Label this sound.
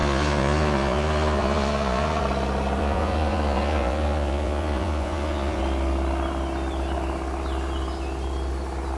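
vehicle engine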